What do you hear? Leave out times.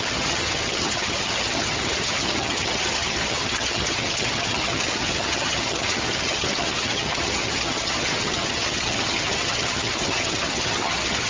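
Steady rain falling, with a dense patter of individual drops ticking on a surface. A few slightly louder single ticks stand out now and then.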